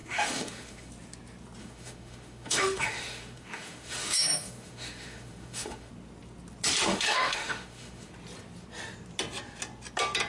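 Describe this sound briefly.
Metal hand tools clinking and knocking against the steel front suspension parts of a car in scattered, irregular strikes, some ringing briefly, as the lower control arm is worked loose.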